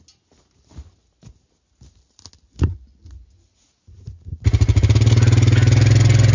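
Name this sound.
ATV engine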